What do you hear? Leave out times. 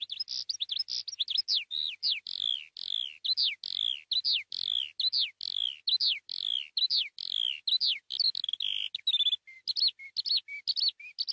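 Eurasian skylark singing: a long, unbroken stream of rapid, high chirping and warbling notes with no pauses.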